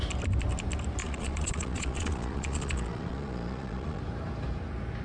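Rapid, irregular light clicking for about three seconds, with one heavier thump about half a second in, over a low steady rumble.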